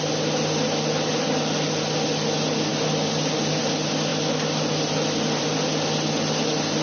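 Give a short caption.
Yanmar RHS40DL rice husker running steadily: a constant hum under an even hiss.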